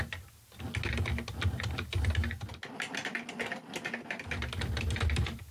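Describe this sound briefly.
Typing on a Brother EP43 thermal typewriter's keyboard: rapid runs of key clicks with short pauses and a low hum under them.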